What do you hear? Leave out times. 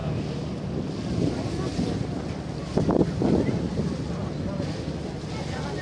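Deck of a passenger ferry under way: steady wind on the microphone over the rush of water along the hull.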